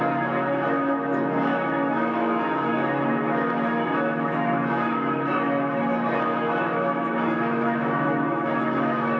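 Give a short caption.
Peal of several church tower bells swinging together, their strokes overlapping into a continuous ringing that holds steady throughout.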